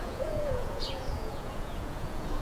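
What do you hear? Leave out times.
Birds calling over a steady low city rumble.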